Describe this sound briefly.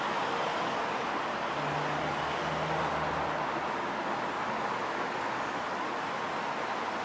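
Steady background noise, an even hiss with no bird calls, like distant road traffic.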